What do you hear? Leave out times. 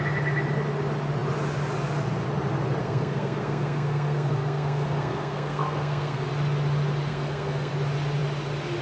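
Taipei Metro Wenhu Line train standing at the platform with a steady low hum.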